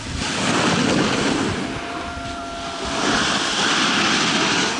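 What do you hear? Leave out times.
Wind buffeting the microphone outdoors, a rushing noise that rises and falls in several gusts.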